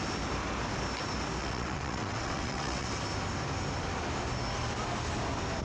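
Steady outdoor background noise: a low rumble with hiss, a faint high tone that comes and goes, and a faint click or two.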